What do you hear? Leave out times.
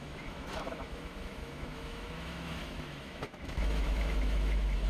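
A vehicle's engine and road noise while driving along a road.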